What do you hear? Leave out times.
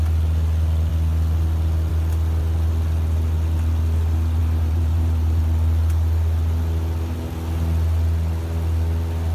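Cessna 172M's four-cylinder Lycoming O-320 engine and propeller at full takeoff power, a loud, steady low drone heard inside the cabin through the takeoff roll and climb-out.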